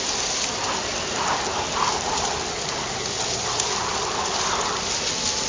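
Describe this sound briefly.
Looped ambience of steadily rushing falling water with a faint recurring chirp.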